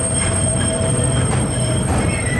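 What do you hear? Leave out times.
Long intermodal freight train carrying semi-trailers rolling past: a steady rumble and clatter of wheels on the rails.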